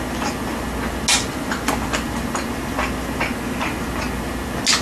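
Soft, irregular clicks of eating: a utensil tapping the dish and mouth clicks while chewing, with one louder click about a second in.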